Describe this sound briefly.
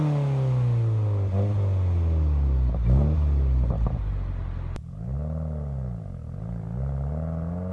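Subaru WRX's turbocharged 2.0-litre flat-four revved repeatedly at a standstill through an X-Force cat-back exhaust on a catted J-pipe. It gives several quick rises and falls.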